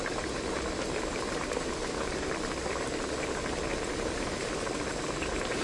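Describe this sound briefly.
Pot of mushroom curry boiling steadily in a metal pot, an even bubbling hiss.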